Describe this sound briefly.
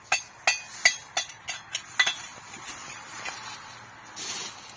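Dishes and metal utensils clinking and knocking in irregular sharp strikes, some in quick runs, over a low steady hum.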